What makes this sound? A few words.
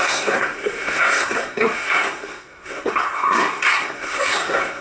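slime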